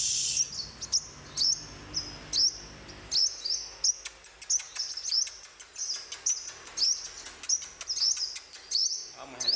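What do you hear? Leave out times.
A caged male sunbird calling.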